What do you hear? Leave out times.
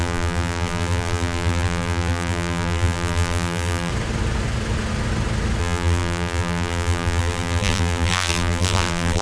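Car engine idling: a steady low rumble with a faint hum.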